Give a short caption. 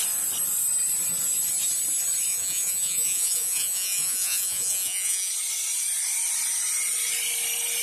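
Electric angle grinder with a sanding disc grinding down weld beads on a welded steel patch in a Vespa scooter's body, throwing sparks.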